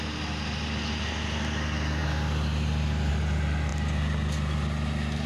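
Passenger train coaches rolling past at close range: a loud rushing rumble over a steady low engine hum, louder in the middle.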